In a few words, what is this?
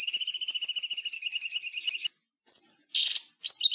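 songbird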